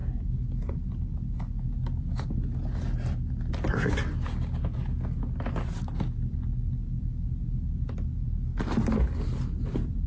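Handling noises from a leather baseball glove and its leather lace being turned and pulled: faint scattered rubbing and clicks, with two louder scrapes about three and a half seconds in and near the end, over a steady low hum.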